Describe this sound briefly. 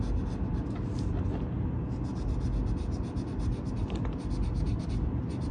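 Felt-tip marker scratching across paper in quick, continual short strokes as an outline is coloured in.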